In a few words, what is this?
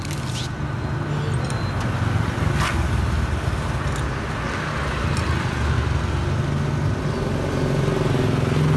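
traffic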